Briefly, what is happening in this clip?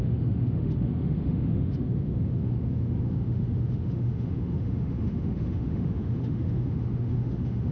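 Steady low rumble of engines and airflow heard inside an Airbus A350's passenger cabin, with a constant low hum underneath.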